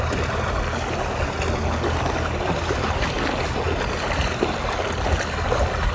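Small waves lapping and splashing, with a low wind rumble on the microphone.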